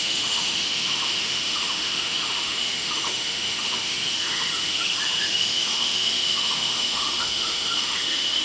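Forest insect chorus: a steady, high-pitched drone with many short chirps scattered over it.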